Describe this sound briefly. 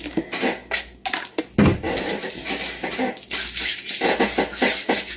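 Handling noise: scattered light knocks and clicks with some rustling as small objects are picked up and moved.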